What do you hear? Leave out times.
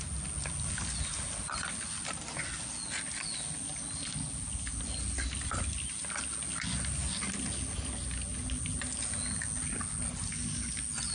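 Cats eating, with irregular sharp clicks of chewing over a steady low rumble.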